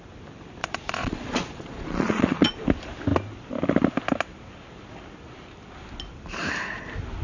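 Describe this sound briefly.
Scattered sharp clicks and short rustles of things being handled.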